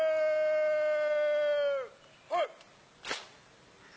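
A parade commander's drawn-out shouted drill command, one long call held for about two seconds that drops off at the end, followed by a short shouted word and, about a second later, a single sharp crack.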